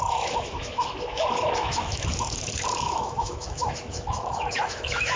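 Birds calling in the bush: a run of short whistled notes repeated every half second to a second, with other bird chirps over them and a faint steady hum underneath.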